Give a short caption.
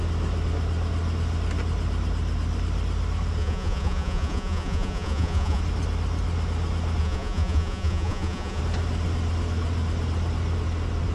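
Helicopter running steadily, a continuous low drone of rotor and engine that holds unchanged throughout.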